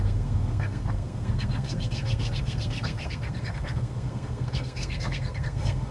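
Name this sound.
marker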